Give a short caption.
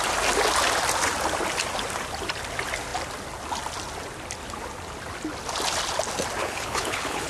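Small sea waves washing over a pebble shore.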